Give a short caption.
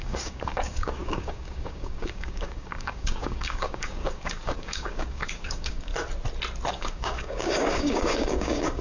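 Close-miked eating of spicy beef soup with glass noodles: wet chewing and mouth clicks throughout.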